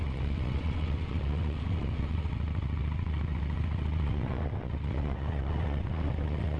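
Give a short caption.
Harley-Davidson V-twin engine running steadily as the motorcycle cruises along the road.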